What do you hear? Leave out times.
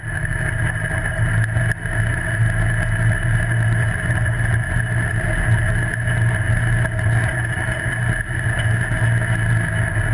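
Tube-frame off-road buggy's engine running steadily as it drives down a dirt trail, with a steady whine above the engine note and tyre and dirt noise.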